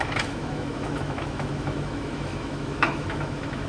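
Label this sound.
water tap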